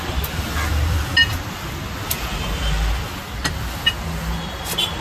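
Steady low rumble of road traffic, with a few sharp knocks and clinks scattered through it as a cleaver and pieces of goat head meet the wooden chopping block.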